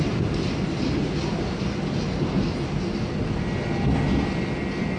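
Seoul Metro Line 1 electric train running, heard from inside the passenger car: a steady rumble of wheels on track. A steady high tone comes in about three and a half seconds in, and there is a single knock just after four seconds.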